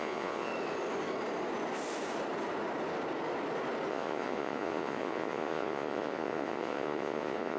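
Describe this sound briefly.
R32 subway train departing an underground station.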